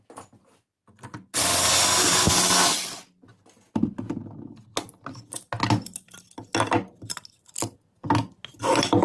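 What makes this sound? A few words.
power tool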